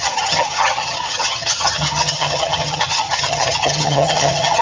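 Garlic-and-salt water being stirred by hand in a stainless steel bowl: light swishing with many small clicks against the metal.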